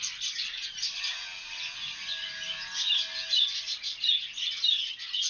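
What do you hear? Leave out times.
Flock of zebra finches calling.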